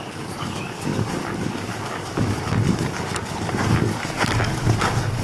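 Hoofbeats of a dressage horse trotting on soft sand arena footing: repeated low thuds with a few sharp clicks.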